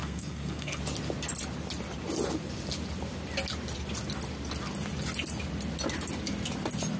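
Eating sounds of rice and fish curry eaten by hand: irregular soft wet clicks and smacks of fingers mixing rice and of chewing, with a few sharper clicks, and the light clinking of bangles on the eaters' wrists.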